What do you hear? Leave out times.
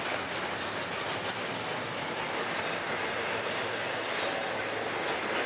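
Double-stack intermodal freight train's container well cars rolling past at trackside: a steady noise of steel wheels on rail, with occasional clicks.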